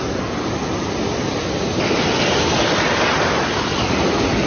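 Waves breaking in the shallows and surf washing up a sandy beach: a steady rush of water that grows louder about halfway through.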